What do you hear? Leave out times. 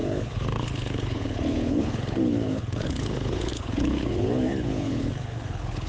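Enduro dirt-bike engines running, with a steady low drone and one engine revving up and down several times under the throttle.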